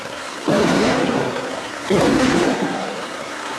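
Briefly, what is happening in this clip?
Bright Star Thunder Bomb 100-shot 1.3G firework barrage firing shot after shot.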